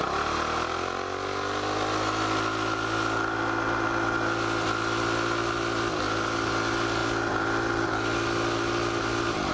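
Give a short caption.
Coleman CT200U-EX minibike's single-cylinder four-stroke engine on full throttle from a standstill.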